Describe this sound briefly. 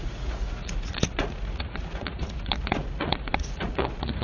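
Rain falling on a car's roof and windshield, heard from inside the car.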